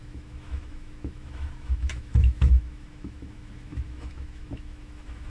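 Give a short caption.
Carving chisel working linden wood by hand.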